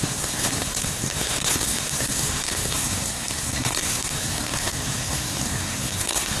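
Beef chuck-flap steak searing on a wire grill over charcoal: a faint sizzle with a few scattered sharp pops and crackles, the loudest about six seconds in.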